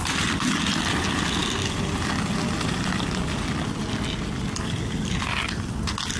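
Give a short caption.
Handling noise of a hand-held camera being carried: irregular rustling, clicks and knocks over a low rumble.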